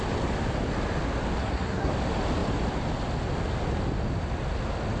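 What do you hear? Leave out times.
Car driving along a road: a steady engine and tyre rumble.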